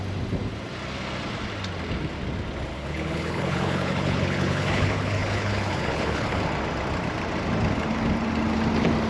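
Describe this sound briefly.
Car engine running under way, its pitch rising and falling as it accelerates and changes gear.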